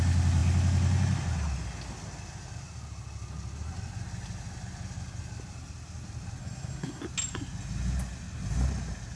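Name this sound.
jeep engine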